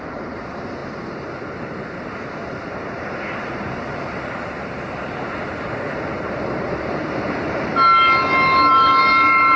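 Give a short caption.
Two-tone air horn of an approaching Romanian diesel locomotive.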